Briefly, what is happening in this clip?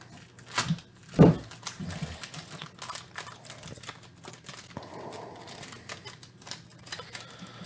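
Plastic and foil wrapping of a sports-card pack being crinkled and torn open by hand: scattered soft rustles with a few sharper crackles.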